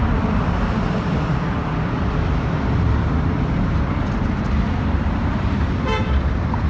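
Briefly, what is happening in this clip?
Steady road-traffic noise.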